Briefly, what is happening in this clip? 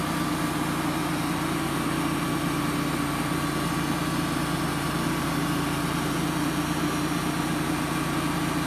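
Wood-Mizer LT35 portable band sawmill running steadily under load while its band blade saws a wide board off a log: an even, unbroken machine drone with several held tones.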